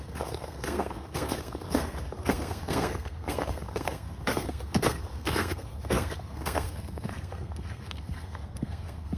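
Boots crunching through packed snow in fast, heavy footsteps, about two steps a second.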